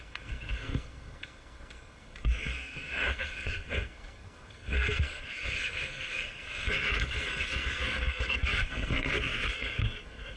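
Handling noise from a hand-held action camera being swung about: rubbing and scraping with scattered knocks and several dull thumps. Under it is a steady outdoor hubbub from a column of walkers passing.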